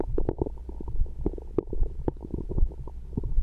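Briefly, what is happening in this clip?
Human stomach and intestines gurgling and rumbling, heard close up through a stethoscope pressed to the belly: digestion sounds after a meal.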